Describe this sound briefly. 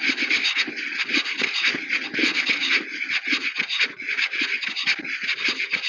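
Footsteps of someone walking, a continuous run of scraping, crunching steps with short breaks between them.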